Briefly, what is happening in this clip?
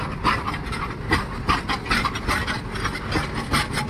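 Indian Railways freight train of BOXN open wagons passing close by, its steel wheels clattering on the rails in a dense, rapid, unbroken stream of clicks and knocks.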